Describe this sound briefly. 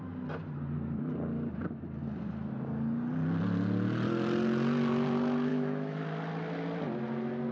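Mercedes-AMG GT3 race car's naturally aspirated V8 engine: its pitch falls as the car slows, with two sharp pops.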